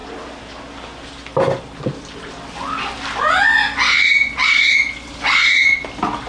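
A sharp knock about one and a half seconds in, then an animal calling over and over: loud cries that rise in pitch and hold a high note, about one a second.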